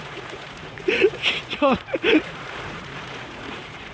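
Three short honks imitating Canada geese about half a second in, the middle one breaking sharply downward in pitch, over a steady hiss.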